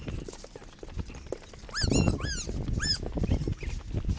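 A quick run of short, high-pitched animal yelps, each rising then falling in pitch, about one and a half seconds in, over low rustling and footfalls.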